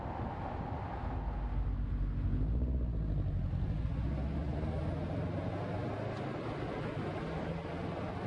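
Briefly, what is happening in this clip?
2002 Audi S4's twin-turbo 2.7-litre V6 driving through the gears.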